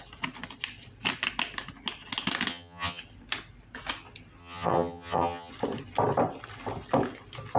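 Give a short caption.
Ground coriander shaken from a spice packet over raw squid, a run of light rustles and taps.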